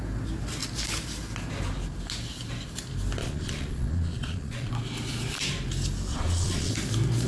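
Origami paper being folded and pressed into creases by hand: scattered short crisp rustles and clicks of the paper, over a low steady background rumble.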